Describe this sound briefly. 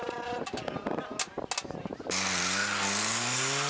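A man's loud voice through a handheld microphone for the first part.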